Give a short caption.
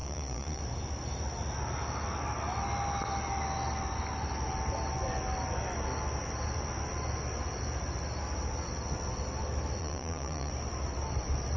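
Crickets chirping in a steady, evenly pulsing chorus over a constant low hum.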